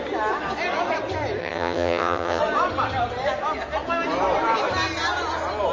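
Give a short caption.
Crowd chatter: many people talking at once in a large hall, a steady hubbub of overlapping voices with no single voice standing out.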